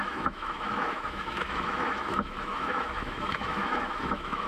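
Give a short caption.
Water jets from a Siemens dishwasher's spray arms splashing over the dishes and racks mid-cycle. It is a steady rushing hiss with pattering drops.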